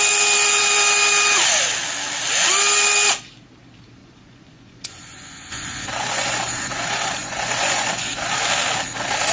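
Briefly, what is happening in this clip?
The brushed DC motor of a DeWalt 8V gyroscopic screwdriver, opened up on the bench, whirring in a string of short spurts that spin up and spin down.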